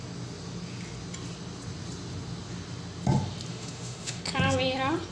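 A single sharp knock, as of an object set down on a hard kitchen surface, about three seconds in, over a steady low hum. A brief spoken word follows about a second later.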